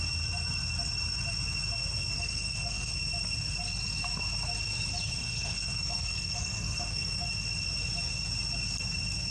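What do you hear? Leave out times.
Steady, high-pitched drone of insects in tropical forest, unbroken throughout.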